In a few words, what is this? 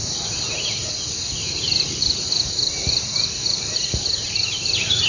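insects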